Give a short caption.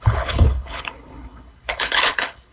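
Handling noises as a barrel is fitted onto a Planet Eclipse paintball marker.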